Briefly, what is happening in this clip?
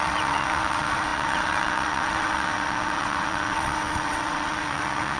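Steady outdoor background noise: an even hiss with a constant low hum under it.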